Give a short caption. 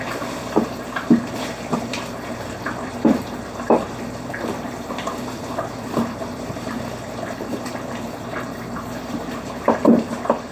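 Long wooden stick stirring and mashing thick asida dough in a steel pot: wet, sticky churning with occasional sharp knocks of the wood against the pot.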